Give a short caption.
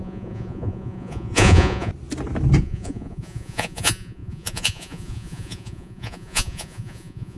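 A car's hood and door being worked: a series of separate clicks and thunks of latches, hinges and panels, a few of them much louder than the rest.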